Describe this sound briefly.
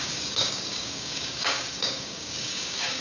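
Vegetables sizzling as they stir-fry in a stainless-steel wok, with a steady hiss of frying. A spatula stirs them throughout, knocking and scraping against the wok in frequent irregular sharp clicks that are the loudest sounds.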